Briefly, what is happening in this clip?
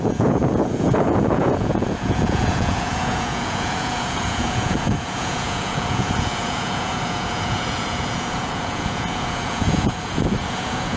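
Heavy truck diesel engine (the fire truck's Cummins ISM 10.8-litre straight-six turbo diesel) running steadily.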